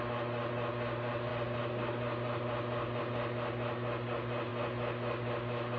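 A steady machine hum: a low drone with several constant higher tones, unchanging in pitch and level.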